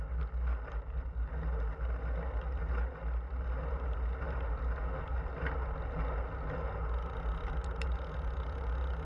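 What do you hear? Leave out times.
Steady wind rush buffeting the microphone of a camera riding on a moving road bike, heaviest in the low end, with a few faint scattered clicks.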